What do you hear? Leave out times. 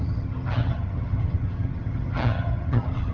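Excavator's diesel engine running steadily, heard from inside the cab.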